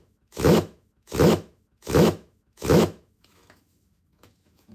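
Cardboard box's zip tear strip being ripped open in five pulls, each a rasping tear of about half a second, evenly spaced less than a second apart. Faint handling of the box follows.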